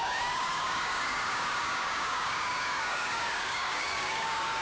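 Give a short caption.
Children's kapa haka group shouting a haka chant loudly in unison.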